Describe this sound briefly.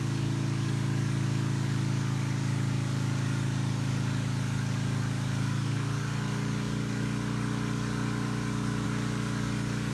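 Motorcycle engine running at steady revs under load on a chassis dynamometer while its Power Commander fuel map is auto-tuned.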